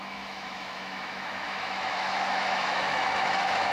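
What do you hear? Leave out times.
Class 158 diesel multiple unit approaching and passing close by.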